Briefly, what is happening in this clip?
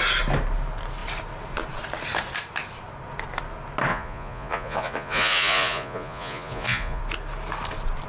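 Scattered clicks and taps of a fountain pen and glass ink bottle being handled and set down on a wooden desk, with a couple of longer rustling swishes as a paper notebook is laid down and opened.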